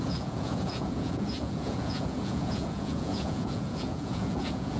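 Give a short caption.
Steam train hauled by an S&DJR 7F 2-8-0 locomotive running along the line, heard from a carriage window.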